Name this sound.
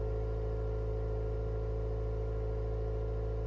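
car exhaust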